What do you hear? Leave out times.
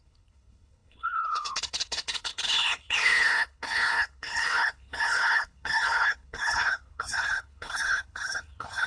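White-breasted waterhen (ruak-ruak) calling.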